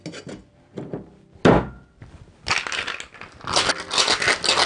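A two-piece stainless steel tin-on-tin cocktail shaker being sealed with one sharp knock about one and a half seconds in, then shaken hard, the ice cubes inside rattling against the metal in a fast, even rhythm.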